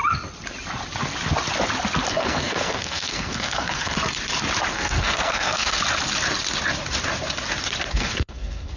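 A dog splashing and wading through a shallow stream, with irregular sloshes and splashes. The sound cuts off suddenly about eight and a half seconds in.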